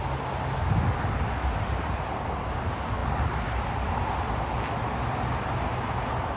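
The jet engines of a taxiing British Airways Boeing 777 make a steady rushing hum at taxi power. Wind buffets the microphone with a low, uneven rumble.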